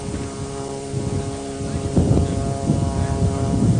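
Wind buffeting a camcorder microphone, in gusts that grow stronger about halfway through, over a steady droning hum.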